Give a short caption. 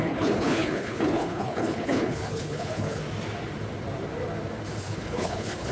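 Steady machinery drone of a fish-processing plant.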